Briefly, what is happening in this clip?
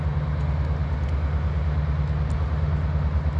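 EMD GP38 diesel switcher locomotive's two-stroke V16 engine running with a steady low drone.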